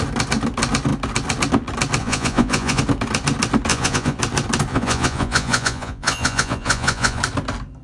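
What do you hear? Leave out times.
Hermes 3000 manual typewriter being typed on at a quick, even pace.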